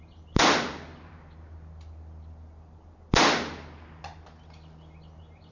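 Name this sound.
rifle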